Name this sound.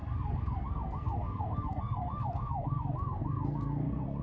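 siren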